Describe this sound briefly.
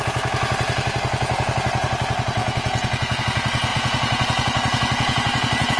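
Kamco power tiller's single-cylinder diesel engine running steadily under load with a rapid, even chugging beat while puddling flooded paddy mud.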